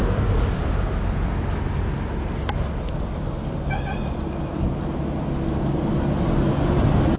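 Steady rumbling outdoor background noise with a hiss, cutting off suddenly near the end; a single click about two and a half seconds in and a faint, short pitched call about halfway through.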